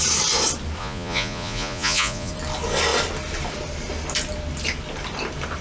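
Close-up eating sounds: a few short wet slurps and smacks of creamy pasta being eaten, the longest slurp about half a second in, over a faint steady low hum.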